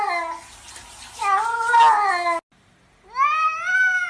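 Cats meowing: two long, wavering meows, then a second cat gives one long meow that rises in pitch and holds.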